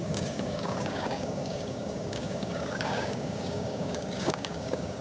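Bread cubes deep-frying in hot oil in a large aluminium pot: steady sizzling with scattered sharp crackles and pops.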